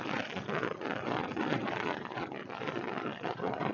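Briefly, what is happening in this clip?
Wind buffeting the microphone of a moving vehicle, mixed with the vehicle's running and road noise, steady and unbroken.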